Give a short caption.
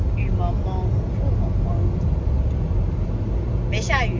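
Steady low rumble of a car's tyre and engine noise heard from inside the cabin while it is driven along a winding mountain road.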